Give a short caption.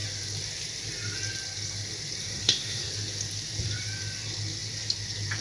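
Dough rings frying in hot oil in a frying pan, a steady faint sizzle, with a few short clicks as more rings are laid in.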